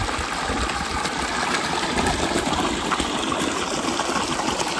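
Pumped water gushing steadily and with strong force from an irrigation pipe outlet into a concrete tank. The strong flow comes from the newly replaced pipes and foot valve.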